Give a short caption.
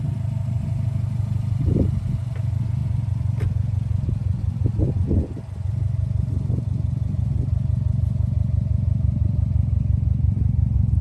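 Subaru WRX's turbocharged flat-four engine idling steadily just after being started, with a few brief sharper sounds over the drone.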